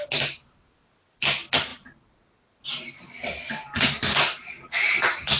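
Short, sharp knocks or clicks, mostly in quick pairs, about eight in all, with dead silence between them and a faint hiss about halfway through.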